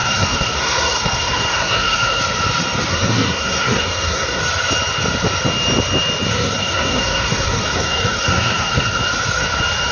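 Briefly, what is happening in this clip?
Erickson S-64 Air-Crane helicopter running on the ground with its rotor turning.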